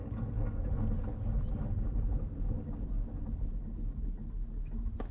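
A low, steady engine rumble, strongest in the first half and slowly fading, with one sharp knock near the end.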